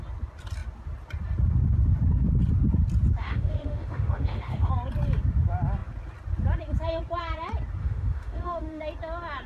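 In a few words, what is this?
speech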